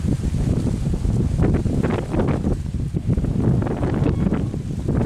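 Wind buffeting the microphone: a loud, gusting low rumble throughout, with some lighter rustle on top.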